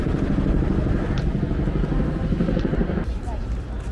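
Busy city outdoor ambience: traffic noise with a steady low rumble, and people talking.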